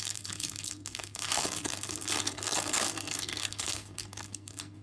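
Plastic wrapper of a trading card pack crinkling and tearing as it is pulled open by hand, in a run of crackling bursts that dies away near the end.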